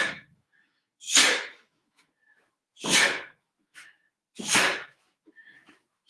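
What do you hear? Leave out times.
A taekwon-do practitioner's sharp, forceful breaths out, one with each technique of a pattern.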